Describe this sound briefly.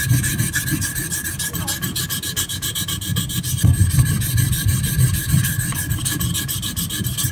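CPM 3V steel knife blade stroked steadily back and forth across a 1000-grit Shapton Pro waterstone: a continuous scraping rub.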